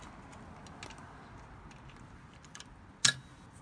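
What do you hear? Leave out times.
A quarter being fed into the metal coin slot and chute of a coin-operated sound box.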